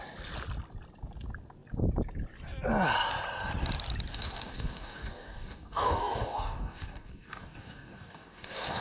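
Water sloshing against a fishing kayak's hull and wind buffeting the microphone, with the angler's hard, effortful breaths as he strains against a heavy fish. The breaths are loudest about two and a half and five and a half seconds in.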